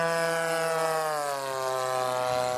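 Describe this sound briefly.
Radio-controlled model airplane's engine and propeller flying past.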